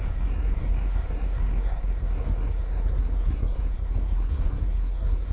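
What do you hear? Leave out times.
Intercity coach driving on a rain-soaked highway, heard from inside the cab: a steady low rumble of engine and road with a constant hiss over it.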